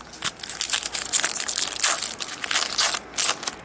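Foil wrapper of a 2011 Topps Chrome baseball card pack being torn open and crinkled by hand: a dense run of sharp crackling rustles from about half a second in until shortly before the end.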